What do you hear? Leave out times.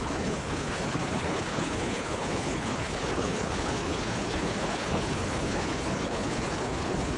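Steady rushing of a fast-flowing, torrential mountain river running white over rocks.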